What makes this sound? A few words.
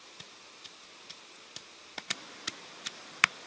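mortar and pestle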